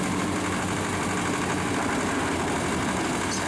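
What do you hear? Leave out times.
Fiat-Kobelco EX455 and EX355 hydraulic excavators working in gravel, their diesel engines running steadily under digging load, the engine note shifting as the hydraulics work. A couple of faint knocks come through.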